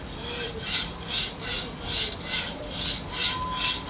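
Shun Premier 8-inch chef's knife stroked back and forth on a whetstone: a steady rhythm of scraping, hissing strokes of steel on stone, about two to three a second, as the left side of the edge is sharpened.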